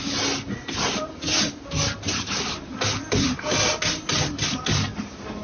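Paintbrush rubbing paint across the painting surface in a quick series of faint strokes, about two a second.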